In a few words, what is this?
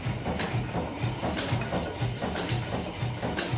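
stationary engine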